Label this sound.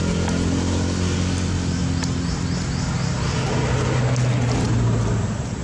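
vehicle engine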